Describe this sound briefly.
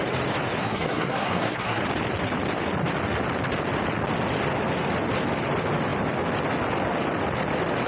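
Steady rush of wind on the microphone of a bike in motion, with no speech.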